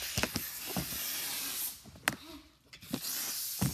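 Dust-Off canned-air duster spraying with a steady hiss. It is held tilted so the liquid propellant comes out and frosts the floor. The spray breaks off briefly a little under three seconds in, then resumes, with several sharp knocks and taps over it.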